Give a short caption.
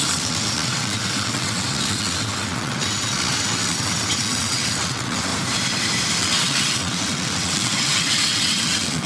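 Double-stack intermodal well cars rolling past at speed: a steady rumble of steel wheels on rail.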